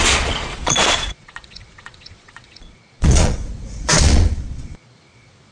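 Heavy thuds and bangs in two loud noisy bursts, each a couple of seconds long, with a few faint clicks between them; the first thud comes as a fist strikes a cardboard box.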